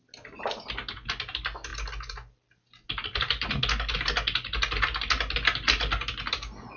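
Typing on a computer keyboard: two quick runs of key clicks with a short pause between, the second run longer.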